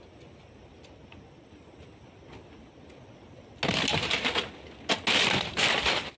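Dry crackling and rustling as bamboo sticks are handled and moved over dry leaf litter, in two bursts past the halfway point, the second louder.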